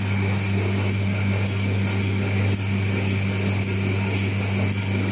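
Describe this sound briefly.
Automatic packaging machine for wooden ice cream spoons running continuously: a steady low motor hum under a dense, even mechanical clatter from its feeder conveyor and wrapping mechanism.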